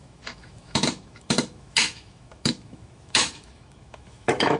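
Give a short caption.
Hammer whacking a socket set on a valve on a small-block Chevy 350's cylinder head to knock the valve spring loose. About fifteen sharp metallic blows come at an uneven pace, several in quick pairs.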